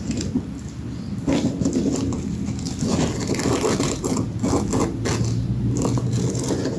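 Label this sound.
handling noise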